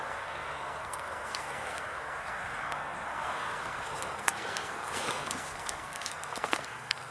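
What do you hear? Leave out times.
Footsteps crunching on dry twigs and forest litter.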